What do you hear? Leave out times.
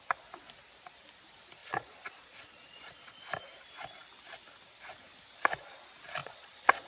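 Large kitchen knife slicing an onion on a wooden cutting board: irregular knocks of the blade against the board.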